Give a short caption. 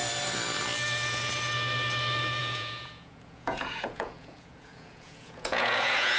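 A table saw runs steadily and rips a board.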